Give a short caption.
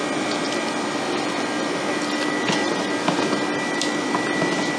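Busy kitchen noise: a steady hum of running equipment with a high steady tone over it, and scattered clicks and knocks of utensils and cookware.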